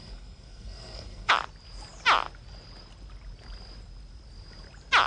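Juvenile alligators chirping: three short, high calls that each fall steeply in pitch, two close together and a third near the end. Under them run a faint steady high tone and a low rumble.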